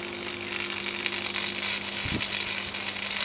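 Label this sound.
electric arc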